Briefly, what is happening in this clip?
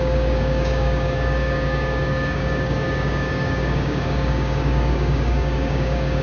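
Chamber vacuum sealer running its vacuum pump, a steady hum with a held tone.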